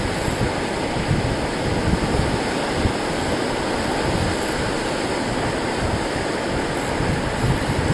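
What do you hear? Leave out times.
Wind buffeting the microphone in gusts over the steady wash of surf breaking on the beach.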